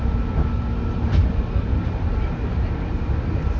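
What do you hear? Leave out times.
JR 205 series electric train heard from inside the passenger car while running along the line: a steady rumble of wheels on rail with a constant hum, and a few sharp clacks over rail joints.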